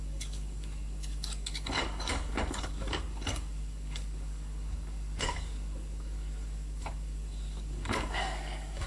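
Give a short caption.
Irregular light metallic clicks and knocks of a thin aluminium strip being bent by hand in a steel bench vise and test-fitted against a plastic handle, heard as a cluster of taps, a single knock.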